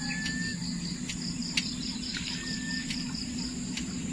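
Evening insect chorus, faint: a steady, high-pitched pulsing trill of crickets and other insects, with two short thin whistles, one at the start and one in the middle.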